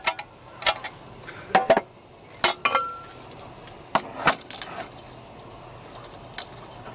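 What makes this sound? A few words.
camping stove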